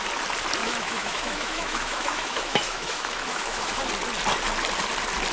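Fast-flowing stream rushing over rocks, a steady rush of water, with one sharp knock about two and a half seconds in.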